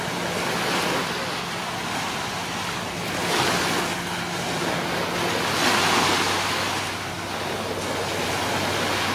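Ocean surf breaking and washing in, a steady rush that swells louder about three and a half seconds in and again about six seconds in. A faint steady low hum runs underneath.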